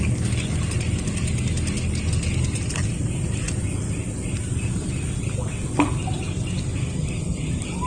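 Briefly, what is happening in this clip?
Scattered clicks and knocks from a fishing rod and spinning reel being handled, over a steady low rumble and a steady high hiss.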